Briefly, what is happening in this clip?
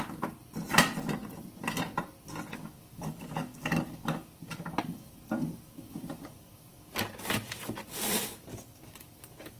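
Frozen dumplings and a utensil clicking and knocking irregularly in a preheated frying pan.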